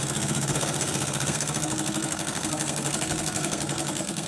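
Industrial embroidery machine stitching at speed: a steady, fast, even run of needle strokes over the machine's hum.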